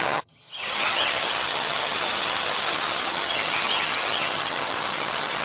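Steady rushing of river water, cut off suddenly about half a second in, followed by faint woodland ambience with a steady hiss and a few short bird chirps.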